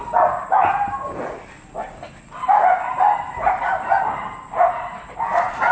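Dogs barking and yelping in a run of short, pitched calls, sparser about two seconds in and coming thick and fast after that.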